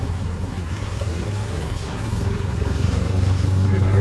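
Engine of an open-sided buggy running steadily as it drives, with a low hum and wind and road noise in the open cab, growing a little louder in the second half.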